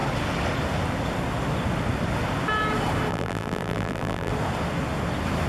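Harbour ambience as a large ship passes close by: a steady low rumble mixed with wind and water noise. About two and a half seconds in, a short pitched tone with several notes sounds, its lowest note lingering for about two seconds.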